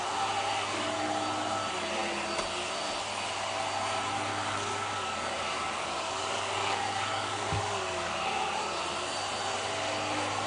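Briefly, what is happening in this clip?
Hart stick vacuum running steadily with a constant motor whine as its floor head is pushed back and forth over carpet.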